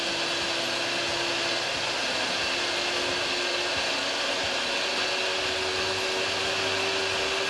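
Countertop blender running at full speed, grinding rice with coconut milk into batter: a loud, steady whir with a motor hum that edges slightly higher in pitch as it runs.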